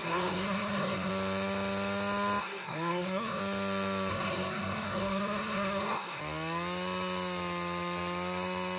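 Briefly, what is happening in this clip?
Stihl MS 381 two-stroke chainsaw running at high revs, sawing boards from an angico preto (black angico) hardwood log.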